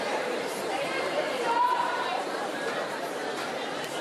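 Audience in a large hall talking and calling out all at once, with one voice standing out briefly about two seconds in.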